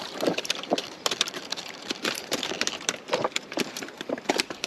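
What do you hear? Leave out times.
A hooked American shad being reeled in and landed on a rocky bank.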